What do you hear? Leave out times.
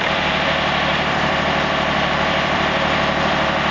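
Yanmar 36 hp diesel engine of a Wood-Mizer LT40 Wide sawmill running steadily at idle.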